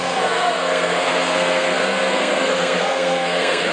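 Formula 1 cars' 1.6-litre V6 turbo hybrid engines running at low revs on the starting grid, with two short rising-and-falling revs, one near the start and one about three seconds in, over a steady dense background din.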